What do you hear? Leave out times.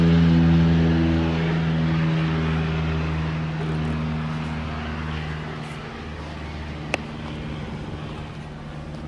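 An aircraft passing overhead.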